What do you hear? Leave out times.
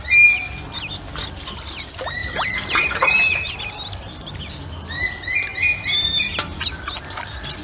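Ducklings peeping.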